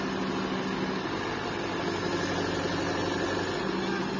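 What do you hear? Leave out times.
Backhoe loader's diesel engine running steadily.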